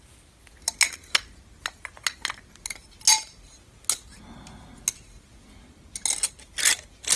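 Glass damselfly wings clinking against one another and against the copper wire body as they are handled: a string of irregular sharp clinks, the loudest about three seconds in, with a quick cluster near the end.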